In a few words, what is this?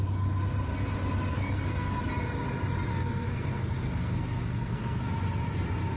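freight train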